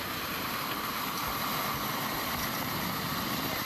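Lada Niva 4x4 driving up on packed snow: engine running and studded tyres rolling over the snow, growing louder as it comes close, the low rumble dropping off near the end.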